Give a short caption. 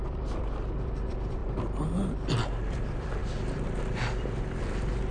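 Two-wheeler engine running steadily while riding over a rocky unpaved road, with constant road and wind noise and a few sharp knocks from stones.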